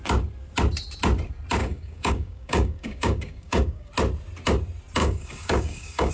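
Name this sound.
hammer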